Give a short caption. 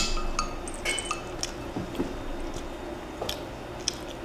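Eating at the table.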